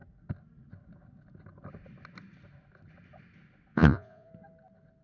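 A single loud, sharp bang about four seconds in, followed by a thin ringing tone that dies away over about a second. Before it, a softer click about half a second in and light rustling and clicking of movement.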